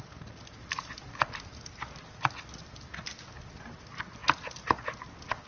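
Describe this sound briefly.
Slow, irregular typing on a quiet contactless (electrostatic capacitive) keyboard: single keystrokes and short runs of clicks with pauses between them, over a low steady rumble.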